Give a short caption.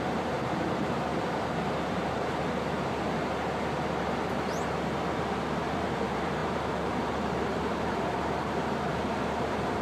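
Boeing 737 flight deck ambience: a steady, even rush of air and equipment noise with no change in level.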